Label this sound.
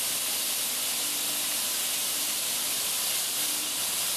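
fog machine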